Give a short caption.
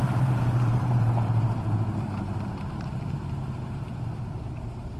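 1967 Ford Mustang's 302 V8 driving past.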